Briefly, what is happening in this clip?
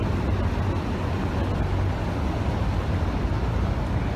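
Steady outdoor noise of road traffic and wind on the phone microphone, heavy in the low rumble, while walking.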